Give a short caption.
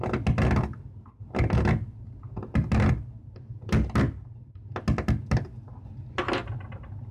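A sharp knife blade carving into a piece of bone.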